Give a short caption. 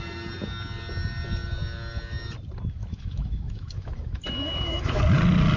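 Pickup truck engine running as it backs a bass boat on its trailer down a rough dirt bank into a pond, with knocks and rattles from the rig.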